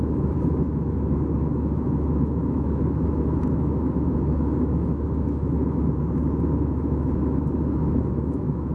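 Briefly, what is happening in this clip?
Steady, even cabin noise of an Airbus A320-214 in flight, heard from inside the cabin: a low rumble of airflow and its CFM56 engines, with a faint steady higher hum over it.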